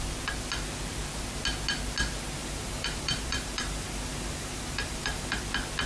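Light, ringing clinks of a small hard object being tapped, coming in short quick groups of two to five, while touch-up colour is mixed by hand.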